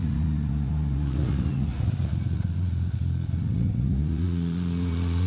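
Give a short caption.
Mitsubishi Lancer Evolution's turbocharged 2.0-litre four-cylinder running through a new 3-inch cat-back exhaust.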